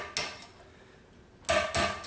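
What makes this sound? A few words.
hammer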